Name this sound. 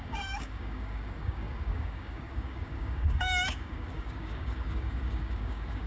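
cat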